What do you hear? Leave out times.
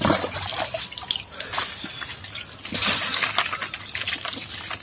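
Cold stream water splashing and dripping as it is scooped with a cup and splashed onto a face in irregular handfuls, over the trickle of a shallow stream.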